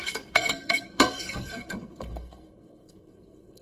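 Metal cutlery clinking against dishes: a quick run of sharp clinks with a short ring, stopping about two seconds in.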